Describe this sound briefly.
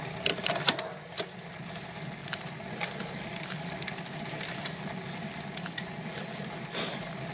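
Wind buffeting the bike-mounted camera's microphone as a steady rumble, with scattered clicks and crackles from the bicycle on a gravelly road climb.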